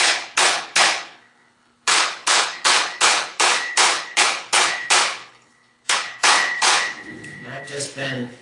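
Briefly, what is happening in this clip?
Body hammer striking a sheet-steel patch panel clamped over a wooden and steel buck, hammer-forming and planishing its wheel-arch edge.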